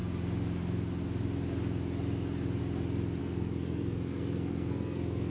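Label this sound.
boat engine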